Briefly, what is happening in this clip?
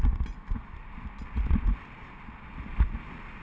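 Wind rumbling and buffeting on a GoPro's microphone during a bicycle ride, over a steady hiss of road and traffic noise.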